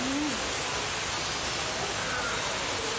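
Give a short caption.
Steady rushing noise, like running water, filling a large indoor aviary, with a faint murmur of voices and scattered short bird calls.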